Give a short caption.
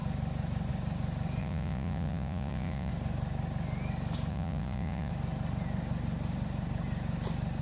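An engine running steadily.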